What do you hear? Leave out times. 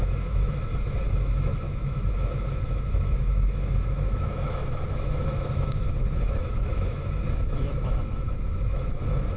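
Wind buffeting the microphone of a camera on a moving motorcycle, a loud, constant low rumble, with the motorcycle's engine running underneath and a steady high whine.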